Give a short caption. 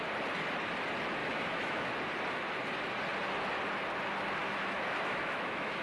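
Steady factory-floor machinery noise: a loud, even rush with no distinct strokes or rhythm.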